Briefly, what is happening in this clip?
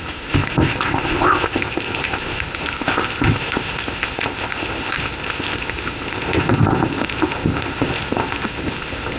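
Choppy sea water lapping and slapping against the hull of a Feelfree Lure 13.5 fishing kayak, over a steady low rumble of wind and water.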